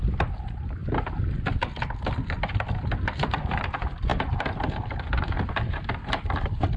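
Wind buffeting the microphone over choppy sea, with water slapping against a kayak hull in many irregular short splashes and knocks.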